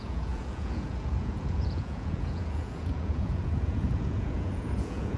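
Steady city street noise, mostly a low rumble of traffic, with no single sound standing out.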